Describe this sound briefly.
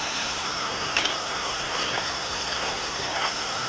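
Outdoor rural ambience: a steady high-pitched drone with a few short bird calls and scattered light clicks and knocks.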